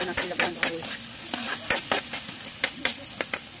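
Chopped onion frying in hot oil in a metal wok, sizzling steadily, while a metal spatula stirs it and scrapes and taps the pan in quick, irregular clicks.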